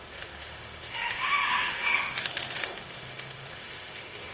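A chicken calling once, lasting about a second, with soft clicks and crinkles of a plastic bag being handled.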